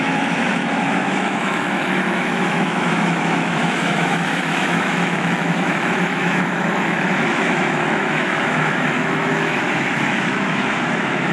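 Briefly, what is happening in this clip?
Several V8 enduro race cars running hard around an oval track, a loud steady mass of engine noise.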